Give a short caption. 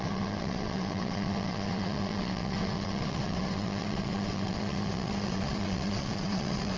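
Steady low machinery hum with a strong droning tone, from the power plant's rooftop ventilation and machinery, mixed with open-air noise.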